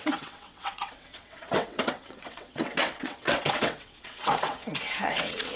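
Hands handling craft supplies in a plastic storage box: a run of small clicks and taps as pieces are dropped into the compartments, with a brief rustle of packaging about five seconds in.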